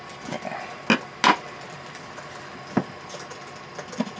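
Wooden colored pencils being put down and picked up while swapping from a white pencil to a black one: a few short, sharp clicks, the loudest about one and a half seconds in.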